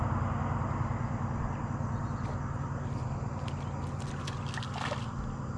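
Low rumble of a car passing on the nearby road, fading away. About four to five seconds in come a few light, quick splashes and clicks at the water's surface.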